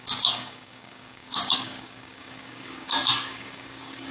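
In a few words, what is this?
computer mouse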